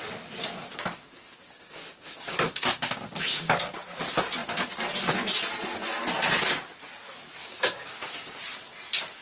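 Metal side poles of a folding camping cot being slid out of the cot's fabric sleeves: irregular metallic clinks and rattles mixed with the rustle of the fabric.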